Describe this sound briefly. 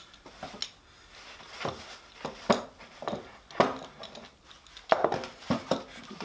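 Metal bar clamps being handled and fitted to a glued-up wooden bass body: repeated metallic clinks and clanks of the steel bars and jaws.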